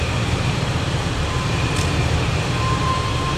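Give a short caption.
Toyota Tacoma pickup's engine running at low speed as the truck creeps forward into the shop bay: a steady low hum.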